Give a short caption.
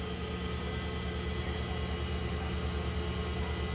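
Omniturn GT-75 gang-tool CNC turning center running: a steady machine hum with a fast low pulsing and a thin high whine.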